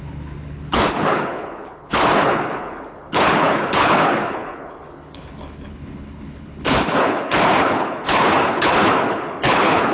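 Semi-automatic pistol shots during a USPSA Production-class stage run: about eleven shots, a few spaced ones and a quick string of six, with a pause of about three seconds midway. Each shot rings on in a long echo off the indoor range's walls.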